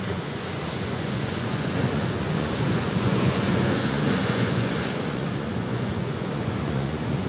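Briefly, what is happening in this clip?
Ocean surf breaking on the shore.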